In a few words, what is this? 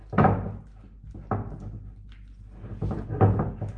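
mixing bowl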